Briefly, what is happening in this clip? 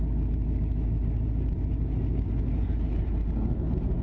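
A 5.0 Mustang's V8, running a 100-shot nitrous kit, idles steadily with a low rumble.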